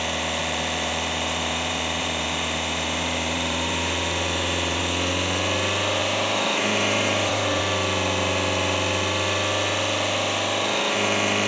Sound effects > Vehicles
bluehdi rev hold
2022 Peugeot 1.5 BlueHDI diesel engine idles and holds varying RPMs up to 4,000, then the throttle is dropped. Recorded with my phone.